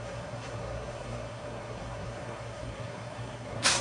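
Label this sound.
toaster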